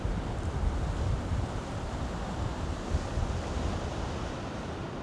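Steady rush of wind and choppy sea water, with gusts buffeting the microphone.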